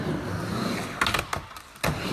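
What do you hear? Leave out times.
Skateboard rolling back and forth on a mini ramp: the wheels rumble through the transitions, with sharp clacks as the board turns at the lip and comes back down.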